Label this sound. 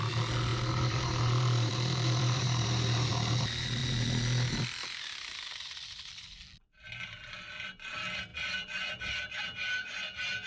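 power drill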